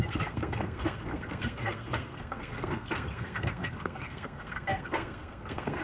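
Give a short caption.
Irregular light clicks, knocks and rattles from a bicycle ridden along a concrete sidewalk.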